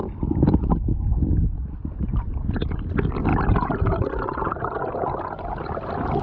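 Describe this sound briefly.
River water rushing and splashing around a canoe carried along by a fast current, with many short knocks and splashes through it.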